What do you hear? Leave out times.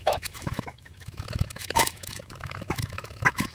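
Irregular wooden knocks and clunks as cut wooden blocks are set down and stacked, and a hydraulic bottle jack placed under a skid steer's frame.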